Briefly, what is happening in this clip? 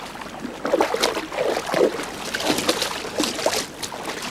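Brown bear splashing through a shallow river after salmon, its legs and body throwing up water in a run of irregular splashes.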